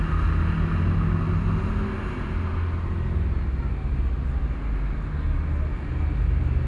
員山鄉永和村, Yilan County - Small village
Birds singing, Traffic Sound, Small village, At the roadside
Sony PCM D50+ Soundman OKM II
Yuanshan Township, Yilan County, Taiwan, 22 July 2014, 12:22